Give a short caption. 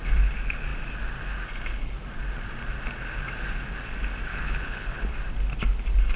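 Mountain bike coming down dirt single track at speed. Wind buffets the camera microphone over a steady rush of tyres rolling on dirt.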